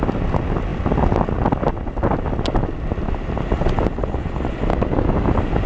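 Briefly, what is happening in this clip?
Wind buffeting the microphone of a camera moving along a road: a loud, steady low rumble with a few sharp knocks.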